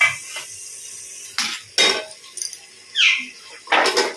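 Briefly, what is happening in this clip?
A steel spoon clinking and scraping against a metal pressure cooker pan as chopped vegetables are tipped in.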